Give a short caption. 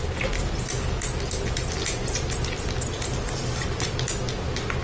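Kitten eating wet food from a ceramic bowl: a steady run of small wet clicks from chewing and lapping. Short high kitten mews rise and fall several times.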